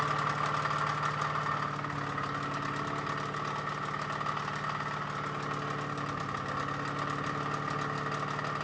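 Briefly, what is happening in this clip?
Ford 302 small-block V8 running with a steady, rapid knocking from the bottom end. Teardown found the rod and crankshaft bearings completely trashed.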